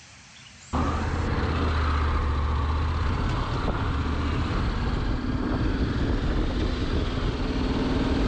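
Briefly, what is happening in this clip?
Honda X-ADV 750 motorcycle being ridden at highway speed: a steady, heavy rush of wind with the engine's drone underneath.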